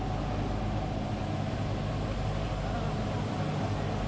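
Steady low mechanical drone with an even hum and no break or change, as from a locomotive's machinery running while the train stands.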